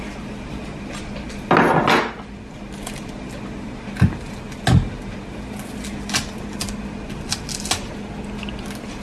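Chef's knife and green plantain knocking and clicking against a wooden cutting board as the plantain's skin is scored and pried off: two loud knocks about one and a half seconds in, then scattered lighter clicks.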